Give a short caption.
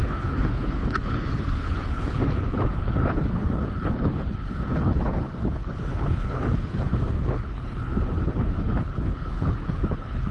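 Wind buffeting the microphone on a fast downhill ride: a steady low rumbling rush, with a thin steady high whine over it.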